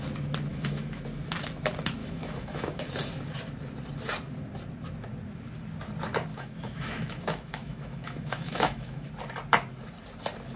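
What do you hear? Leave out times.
Blind-box toy packaging handled and opened by hand.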